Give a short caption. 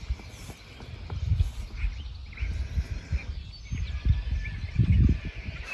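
Birds chirping, with short calls that rise and fall in pitch, over an irregular low rumble of wind on the microphone.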